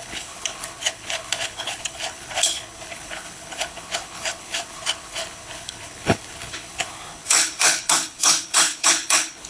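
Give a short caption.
Steel parts and hand tools clicking and clinking as a chain grinder is put back together on a steel workbench: scattered light taps and clicks.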